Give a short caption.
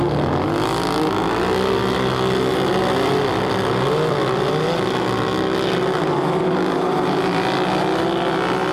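Several side-by-side buggies racing on ice, their engines revving up and down in overlapping notes as they slide through the corners.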